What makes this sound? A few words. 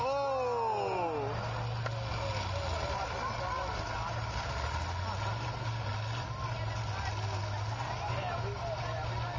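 combine engine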